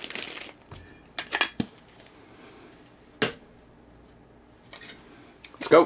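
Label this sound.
plastic packaging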